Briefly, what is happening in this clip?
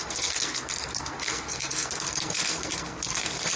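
A thin clear plastic card wrapper being torn open and crinkled by hand.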